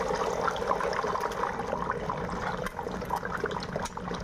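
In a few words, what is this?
frying oil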